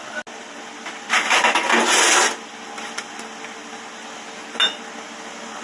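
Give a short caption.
Metal parts clinking and rattling on a workbench in a quick cluster of knocks.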